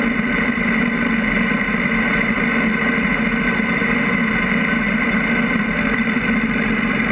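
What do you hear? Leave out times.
BMW F650 GS motorcycle engine running steadily at low revs as the bike rolls slowly, heard from a camera mounted low on the bike.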